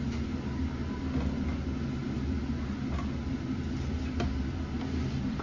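A steady low mechanical hum, with a few light clicks and knocks of ceramic plates being handled on a counter. The sharpest knock comes near the end, as a plate is moved.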